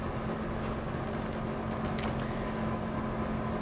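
Steady low hum of commercial kitchen ventilation or equipment running, with a couple of faint taps as butter is cut on a board.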